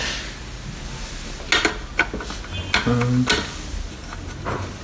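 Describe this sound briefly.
A few light metal clicks and taps as a small brass filigree finial is fitted and screwed onto the threaded top of a brass lamp cap.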